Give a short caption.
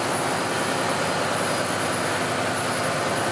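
Ship's engine-room machinery running.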